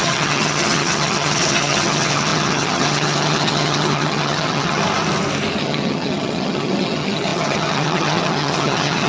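Kebabs sizzling in hot oil in a black iron frying pan, a loud steady hiss, with a faint steady low hum beneath it.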